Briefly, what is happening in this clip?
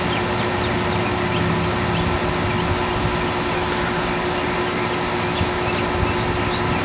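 Outdoor street ambience: a steady hum with faint, high, short chirps scattered through it.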